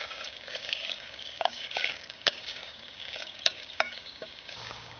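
A wooden spoon stirs pasta and sausage in a metal billy pot over a small camp stove, knocking and scraping against the pot at irregular intervals over a light frying hiss. About four and a half seconds in comes a quick run of clicks as the food is spooned from the pot into a metal pan.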